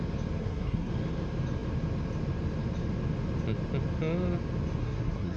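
Steady low rumble inside a Nova LFS city bus idling at a stop, its engine and fans running. A brief voice is heard near the end.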